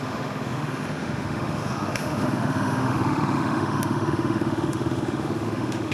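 A motorbike engine running steadily nearby, growing louder about halfway through and easing off near the end, as if passing by. A few faint sharp ticks sound over it.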